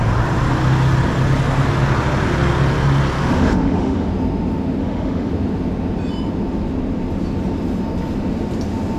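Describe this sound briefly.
Steady low rumble of a vehicle in motion.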